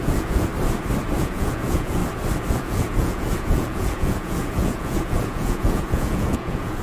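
Fingers scratching and rubbing a fluffy fur microphone cover up close: a dense, scratchy rustle in quick, even strokes of about four a second, mimicking a head scratch.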